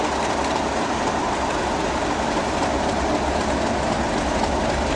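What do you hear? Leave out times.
Two English Electric Class 37 diesel locomotives with their 12-cylinder engines running at idle: a steady, dense engine drone.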